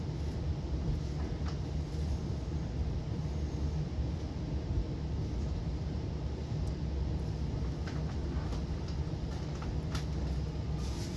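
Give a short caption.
A DM30AC-hauled Long Island Rail Road train in motion, heard from on board: a steady low rumble with a constant hum.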